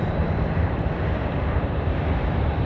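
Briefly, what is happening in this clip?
Steady outdoor rumble of wind on the microphone.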